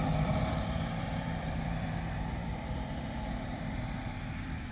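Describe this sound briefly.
John Deere S680 combine running while harvesting corn: a steady diesel engine drone with the whir of its threshing machinery.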